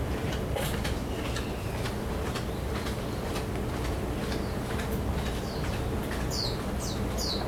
Footsteps, Outside the temple, Birds singing
Zoom H2n MS +XY
31 October, ~12:00